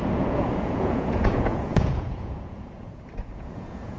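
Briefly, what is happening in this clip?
Aerial firework shells bursting in a night display: a series of sharp bangs, about eight to ten in all.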